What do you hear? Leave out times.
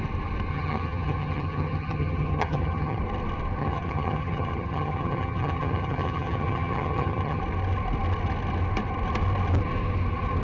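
Steady, muffled rush of wind and road noise from a bicycle descending at around 50–60 km/h, with a low rumble underneath and a faint click or two.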